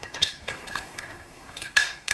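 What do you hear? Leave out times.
Irregular small metallic clicks and clinks, some with a light ring, as a small hand tool works on the trigger group while it is fitted into a Sako TRG M10 rifle's receiver.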